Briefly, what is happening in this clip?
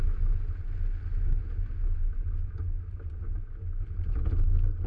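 Kia Sportage driving hard along a muddy dirt track, heard from a camera mounted on the outside of the car: a steady heavy low rumble of engine, tyres and wind on the microphone, with scattered clicks and knocks.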